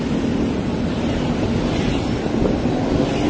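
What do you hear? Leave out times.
Steady drone of passing motor traffic, engines running by continuously with no single sound standing out.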